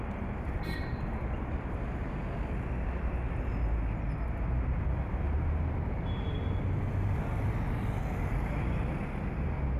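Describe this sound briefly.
Steady city traffic noise.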